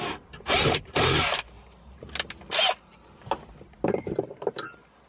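Cordless drill run in several short bursts, boring pilot holes through the plastic centre console trim ahead of the 8 mm bit. A few light metallic clinks follow about four seconds in.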